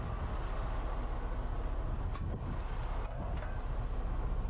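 Semi-truck diesel engine idling close by, loud and steady, with a couple of sharp metal clicks about halfway through as the air-line glad hands are handled for hooking up to a container chassis.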